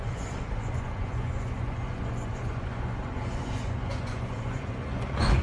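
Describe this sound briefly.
Straight-piped Cummins diesel truck engine running steadily with a low, even sound, heard from inside the cab.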